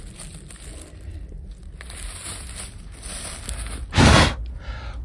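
Two short rushes of air on the microphone, one about four seconds in and a shorter one near the end, over a faint low outdoor background.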